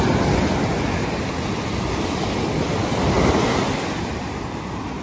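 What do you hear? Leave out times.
Sea surf breaking and washing up a sandy beach.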